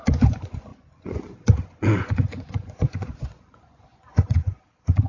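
Computer keyboard being typed on: a run of uneven key clacks with short pauses, then a last quick burst of keystrokes near the end.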